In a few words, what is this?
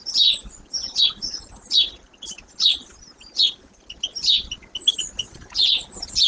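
songbird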